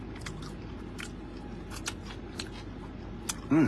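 A sauced chicken wing being pulled apart by hand and eaten, with scattered faint wet clicks and smacks. Near the end comes a short hummed "mmm" of enjoyment.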